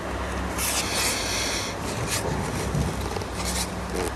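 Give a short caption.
Hands pressing a small rubber tyre's bead over a plastic wheel rim: rubber rubbing and scraping against the rim.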